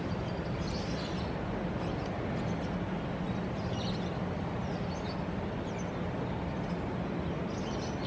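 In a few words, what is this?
ambience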